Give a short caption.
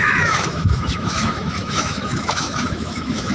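Harsh bird calls, three short ones.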